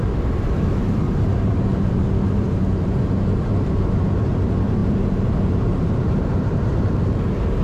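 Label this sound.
airplane engine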